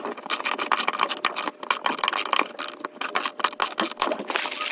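Hand screwdriver driving a small screw through a metal drawer slide into a particleboard drawer: a run of irregular clicks and taps, the sharpest coming in a quick cluster about two-thirds of the way in.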